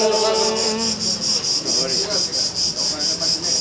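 Crickets chirping in a steady, fast, even pulse, about five chirps a second. Male voices chanting a sustained Byzantine hymn note stop about a second in, and brief indistinct voices follow.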